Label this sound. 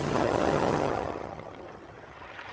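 ocean waves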